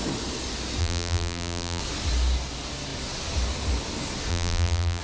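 Self-service car-wash pressure-washer lance spraying: a steady hiss of high-pressure water, with irregular low rumbles every second or so.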